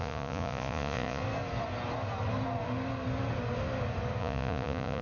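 Classic Mini autograss racing cars running hard around a dirt track, their engine notes rising and falling together.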